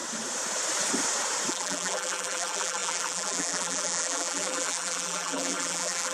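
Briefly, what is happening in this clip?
Wind and a choppy sea washing against a rocky shore, a steady rushing hiss.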